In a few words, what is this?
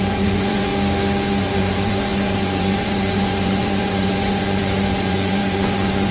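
edge banding machine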